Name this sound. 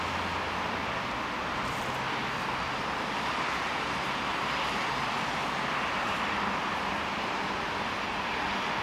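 diesel locomotive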